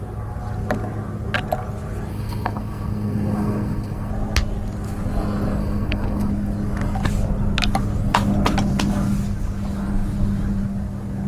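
A steady low engine hum that grows louder toward the middle, with a few sharp plastic clicks, about four and a half and seven and a half seconds in, as the cap of a plastic water bottle is handled.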